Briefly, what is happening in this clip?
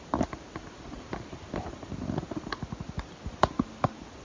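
Scattered light clicks, taps and soft rustling of things being handled and set down on a wooden desktop.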